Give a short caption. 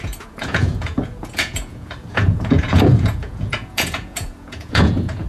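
Clunks, knocks and clicks as a Mercury 50 hp outboard motor is rocked and shifted by hand on its wooden mount.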